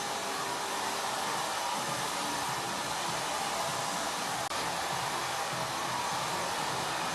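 Hair dryer running steadily, an even rush of air with no breaks.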